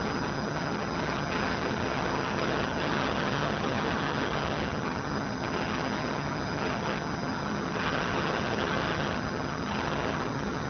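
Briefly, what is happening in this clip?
Electric motor and propeller of a Bixler 2 RC plane in flight, a Turnigy D2826 brushless outrunner turning an 8x5 prop, heard from a camera on the plane: a steady drone under heavy wind rush.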